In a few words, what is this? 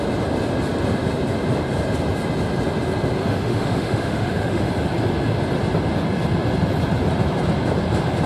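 freight train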